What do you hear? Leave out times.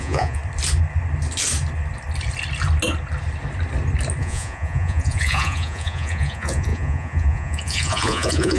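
A drink poured from a glass jar into cut-glass tumblers: liquid splashing and trickling into the glasses.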